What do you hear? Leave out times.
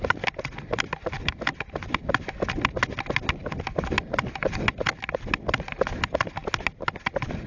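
Two people running in rubber boots on asphalt.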